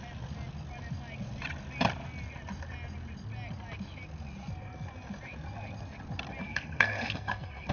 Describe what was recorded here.
Tempelhof, skaters and freestyle cyclists practising, (Sony PCM D50, DPA4060)